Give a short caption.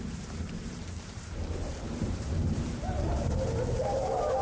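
Rain and thunder effect: a steady rain hiss with low rumbles, getting steadily louder.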